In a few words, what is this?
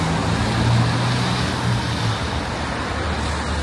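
road traffic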